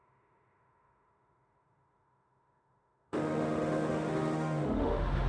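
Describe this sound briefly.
Road vehicle engines in short clips that cut in and out abruptly.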